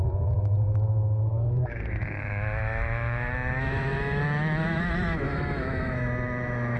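Racing kart engine, heard from the kart itself: it runs at low, steady revs, then about two seconds in it picks up and the revs climb, dropping back briefly a couple of times before climbing again.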